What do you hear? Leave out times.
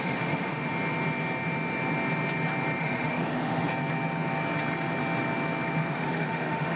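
Cabin noise of an offshore transport helicopter in flight: a loud, steady drone of the engines and rotor, with several steady whining tones over it.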